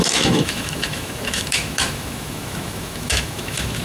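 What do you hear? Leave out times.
Lego Technic pins and axles snapping into beams, giving sharp, irregular clicks one at a time.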